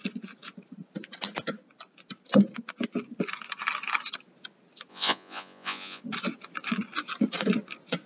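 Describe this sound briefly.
Hands handling a plastic water bottle partly filled with dried chickpeas while taping a paper wrapper around it: irregular clicks, crinkles and scratches of plastic, paper and tape.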